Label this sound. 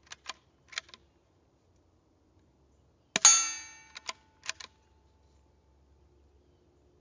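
suppressed rifle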